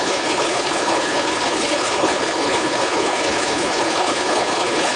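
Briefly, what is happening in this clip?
Pet grooming dryer blowing air steadily onto a puppy's wet coat: an unbroken hiss of air with a constant motor hum.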